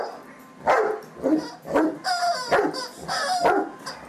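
Large dogs, Leonbergers among them, barking at each other in play: a quick run of loud barks, about two a second.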